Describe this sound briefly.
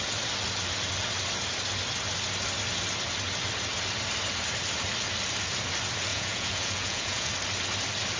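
Sliced boar meat and asparagus sizzling steadily in a hot frying pan, with a constant low hum underneath and a couple of faint clicks.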